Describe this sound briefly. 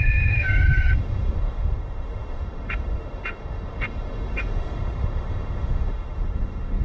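Wind rush buffeting the microphone as the paraglider flies off the launch, with the cockpit flight instrument (variometer) beeping.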